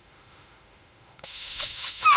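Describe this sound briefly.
Hounds baying while running a rabbit.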